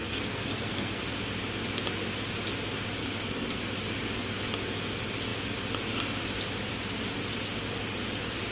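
Steady background hum, with faint rustles and a few light taps as organza fabric is handled and smoothed flat on a table.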